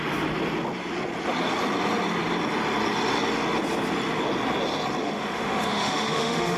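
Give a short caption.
Diesel engines of two John Deere tractors running hard under heavy load, pulling a plough through deep mud.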